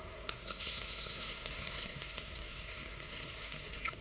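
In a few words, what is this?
sizzle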